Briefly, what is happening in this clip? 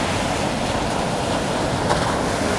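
Ocean waves.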